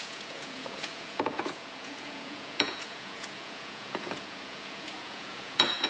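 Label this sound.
dishes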